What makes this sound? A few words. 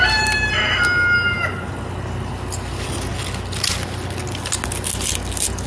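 rooster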